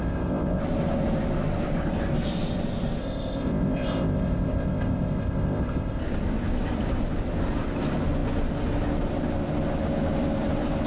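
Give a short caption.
Front-engined bus's diesel engine running under way, heard from the front of the cabin, with steady road noise.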